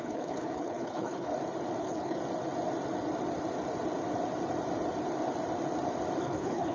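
Car engine idling hot with its electric radiator cooling fan running on high speed, a steady hum. The fan turns only on its high setting: low speed, though switched on, does not work, which points to the fan's external speed resistor.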